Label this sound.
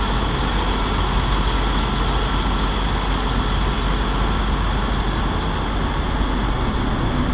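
crane engine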